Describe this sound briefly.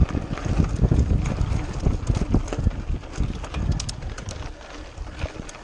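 Wind buffeting the microphone of a camera mounted on a mountain bike, mixed with the rattle and irregular thumps of the bike rolling over a bumpy dirt and gravel trail.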